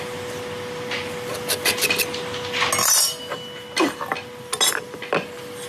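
Hand marking-out on hardwood blocks: light taps and pencil scrapes with an aluminium speed square, a metallic clatter a little before the middle as the square is put down, then wooden knocks as a board is laid on top of the block. A faint steady hum runs underneath.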